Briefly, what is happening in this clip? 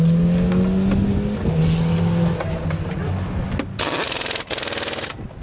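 Pneumatic wheel gun rattling on the centre-lock wheel nut of a McLaren 570S GT4 during a pit-stop tire change, over low engine-like tones that slide up and down in pitch.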